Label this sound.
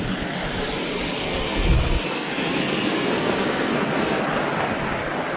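wind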